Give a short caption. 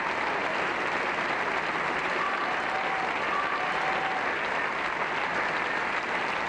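Audience applauding, a dense steady wash of clapping.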